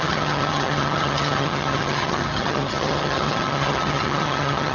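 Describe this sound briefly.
Steady machinery hum with a thin constant whine, over indistinct background voices, broken a few times by short clinks or clatters.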